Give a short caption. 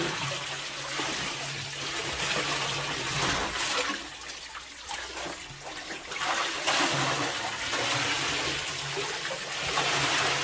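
Water sloshing and swirling as a person in chest waders climbs in and wades into waist-deep water.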